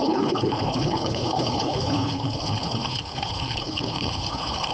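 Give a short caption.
Underwater sound of a scuba diver's regulator.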